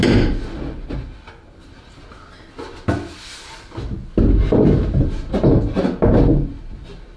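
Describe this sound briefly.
Plywood boards being lifted, shifted and set down on a wooden seat frame: a series of wooden knocks and thuds.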